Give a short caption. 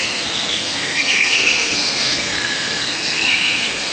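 Chorus of many birds calling and chirping over one another, short rising and falling notes overlapping throughout, over a steady thin high tone and a soft background hiss.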